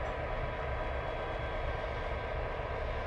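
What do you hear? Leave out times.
Pacific National diesel locomotives X48 and G537 idling at a standstill: a steady low engine rumble with a faint, even whine above it.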